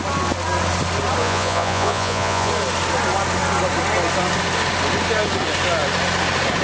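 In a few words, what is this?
engine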